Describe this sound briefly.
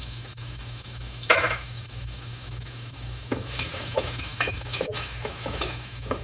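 Chopped onion sizzling in melted butter in a stainless steel pot, with a spoon stirring it and scraping and clicking against the pot.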